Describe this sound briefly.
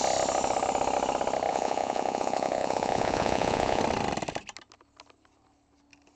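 Echo 20cc two-stroke string-trimmer engine, converted for an RC airplane, running loud because the side of its muffler is off and left open.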